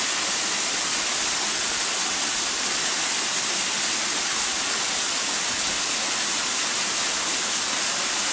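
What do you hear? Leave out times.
Small waterfall cascading down a steep rock face: a steady, unbroken rush of water, mostly hiss with little low rumble.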